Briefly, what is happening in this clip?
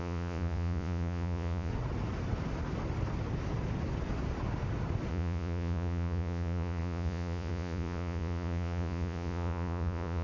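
Riding noise of a Honda VTR250 motorcycle cruising at about 110–115 km/h on an expressway: a steady, loud rush of wind over the microphone with road noise, unchanging throughout.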